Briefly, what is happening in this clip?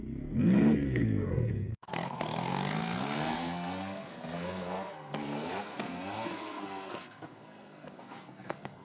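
Motorcycle engines running and revving across three short clips cut together.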